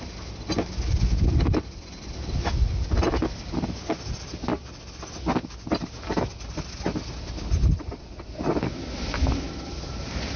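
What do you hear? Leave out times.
Scissors snipping through a pad of steel wool with scattered crackles.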